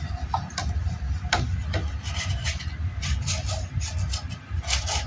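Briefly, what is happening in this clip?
Irregular clicks and light rubbing of plastic as an aquarium fish net is handled in a plastic jar of water, over a steady low hum.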